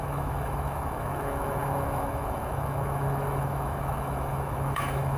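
A single sharp crack about five seconds in, typical of a softball bat striking the ball, with a brief ring, over a steady low background hum.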